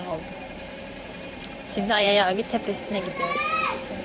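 A woman's voice: a loud, drawn-out, wavering exclamation about two seconds in, then a high call that rises and drops near the end.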